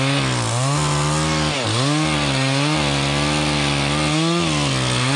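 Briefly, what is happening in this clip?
Stihl 036 two-stroke chainsaw of about 62 cc running at full throttle while cutting into a fir trunk, its pitch wavering under load. It holds its revs without bogging down in the cut.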